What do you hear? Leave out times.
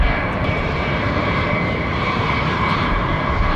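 Air Force One, a Boeing VC-137C, with its four turbofan engines whining steadily over a low rumble as the jet taxis.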